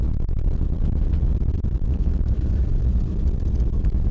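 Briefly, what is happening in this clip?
Jet airliner landing, heard from inside the cabin.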